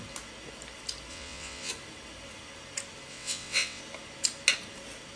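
Metal chopsticks clicking and tapping against small dishes and tableware: a scatter of short sharp ticks, the loudest about three and a half and four and a half seconds in.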